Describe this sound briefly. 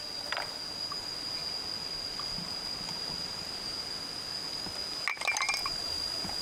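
Hard snail shells clicking and knocking as the cooked meat is picked out of them with a small stick: a handful of sharp, scattered clinks over the steady rush of a stream.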